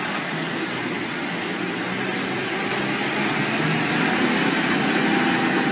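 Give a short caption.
Diesel engines of large farm tractors running hard under load as two tractors pull against each other.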